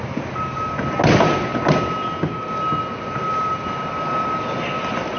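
The lid of a large plastic wheelie bin is flung open and bangs twice against the bin, the first bang the louder. A steady high-pitched tone runs underneath.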